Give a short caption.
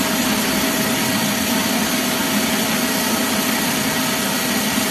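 Truper ASP-06 23-litre wet/dry drum vacuum running steadily with a constant whine while its brush nozzle is worked over a carpet floor mat, sucking up dirt.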